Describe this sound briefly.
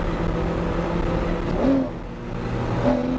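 Car engine and road noise heard from inside the cabin at highway speed.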